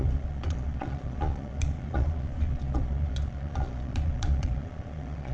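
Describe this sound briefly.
Chicken stock and sherry vinegar simmering in a skillet of melted onions while a wooden spatula stirs and scrapes the pan, giving scattered sharp pops and clicks over a steady low rumble.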